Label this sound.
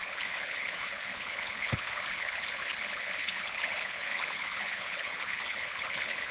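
stream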